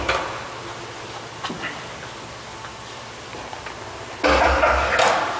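Metallic clunks and rattling in an old KONE traction elevator car with a folding scissor gate: a sharp clunk at the start that fades over about a second, a few faint clicks around one and a half seconds in, then a cluster of loud clanks about four and a half seconds in.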